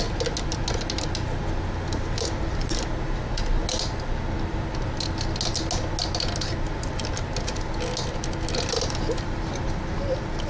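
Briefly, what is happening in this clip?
Plastic parts of a chrome-painted MP-10 Optimus Prime toy robot figure clicking and tapping irregularly as they are handled, folded and snapped into place, over a faint steady hum.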